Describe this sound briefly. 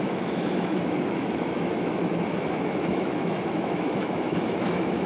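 Inside an R142 subway car running between stations: a steady rumble of wheels on rail.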